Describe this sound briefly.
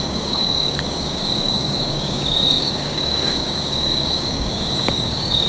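Steady high-pitched insect chorus of crickets or katydids trilling in the woods, pulsing slightly, with a few faint ticks.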